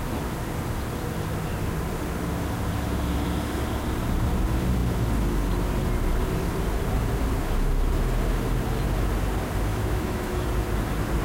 Churchbell Village
A small village in Switzerland. The church clock strikes 5 p.m. You can hear a distant sport plane and quietly a car. At the end a dog barks.